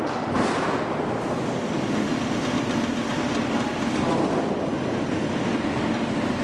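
Automatic sheet-metal cutting line running, steel coils unwinding on decoiler stands and feeding through the line: a loud, steady mechanical noise with one sharp click about half a second in.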